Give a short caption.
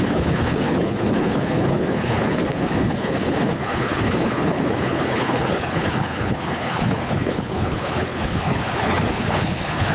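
KiHa E130-100 series diesel railcar pulling out of a station, its diesel engine working and its wheels clattering over the rails as it passes and draws away, slowly fading.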